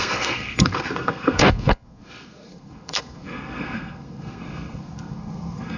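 A few knocks, the loudest a heavy thump just under two seconds in, then a faint steady hiss with a single sharp click.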